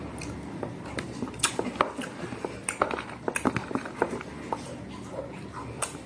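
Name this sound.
chewing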